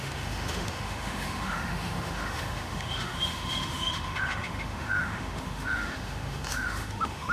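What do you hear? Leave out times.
Birds calling outdoors.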